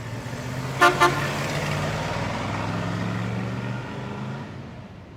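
1967 Ford C550 cab-over truck's 292 Y-block V8 running as it drives past, its note growing louder and then fading as it pulls away. About half a second in, the horn gives two short, loud toots.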